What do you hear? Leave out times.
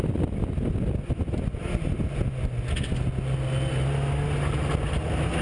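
Mazda MX-5 race car's four-cylinder engine, heard onboard at racing speed.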